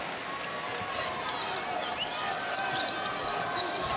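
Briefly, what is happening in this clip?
Basketball arena sound during live play.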